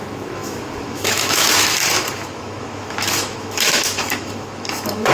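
Crinkling and rustling of things handled at a kitchen counter, in several irregular bursts. The longest comes soon after the start, and a louder one near the end opens with a sharp knock.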